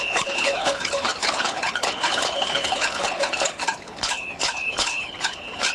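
Metal pots and pans struck over and over by many people in a crowd: a dense, irregular clatter of clangs with ringing metallic tones, and a few louder close-by strikes about three and a half to four and a half seconds in. This is a cassolada, pot-banging as protest noise.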